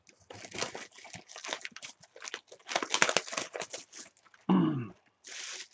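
A sealed cardboard trading-card box being opened. Its plastic wrap and security seal tear and crinkle over a run of quick cardboard scrapes and taps, ending with one short rustle near five and a half seconds in.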